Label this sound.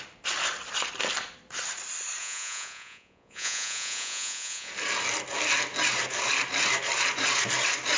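power tool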